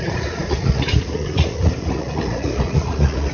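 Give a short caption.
Passenger coaches of an Indian Railways express train rolling past at close range: a steady rumble of wheels on rails with irregular knocks.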